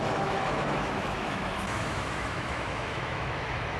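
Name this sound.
jet engine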